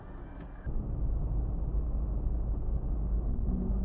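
Engine and road rumble from inside a moving vehicle, as picked up by a dashcam. The sound changes abruptly about a second in, and a low steady hum comes in near the end.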